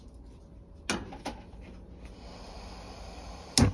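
Two sharp clicks about a second in and one louder knock near the end, like things being handled and set down in a kitchen, with a faint hiss between them.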